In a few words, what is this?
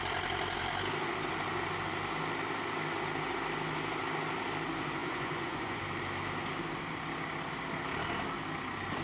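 backhoe loader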